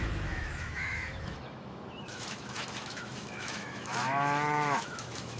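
A cow moos once, a short call of just under a second about halfway through. A low hum at the start cuts off about one and a half seconds in.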